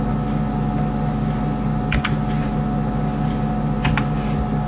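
Two keystrokes on a computer keyboard, one about two seconds in and one about four seconds in, each a quick pair of clicks. Under them runs a steady low electrical hum.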